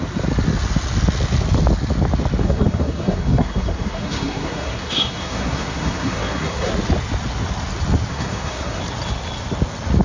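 Road traffic at a busy border crossing: motorbikes and other vehicles passing with a continuous rough rumble, a brief high-pitched toot about four and a half seconds in, and a louder swell of passing traffic near the end.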